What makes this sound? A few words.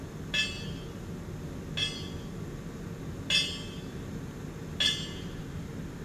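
bell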